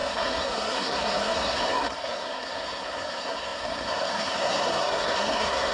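Handheld butane-propane gas torch burning with a steady hiss, its flame heating a steel bolt held in pliers. The sound drops suddenly about one and a half seconds in, then slowly builds again.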